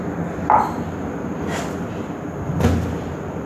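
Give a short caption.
A wooden rolling pin knocking against a round chapati rolling board. There are two sharp knocks.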